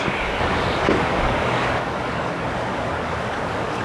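Steady outdoor background hiss with one short, soft knock about a second in.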